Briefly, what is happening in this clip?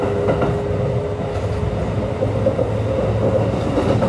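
Kintetsu 3200 series train heard from inside the car end.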